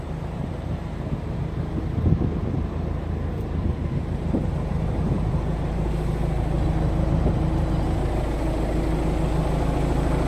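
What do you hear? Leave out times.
Mercedes-Benz Atego truck's diesel engine idling steadily.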